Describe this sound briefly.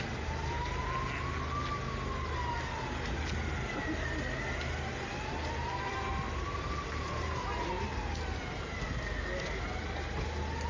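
An emergency-vehicle siren wailing.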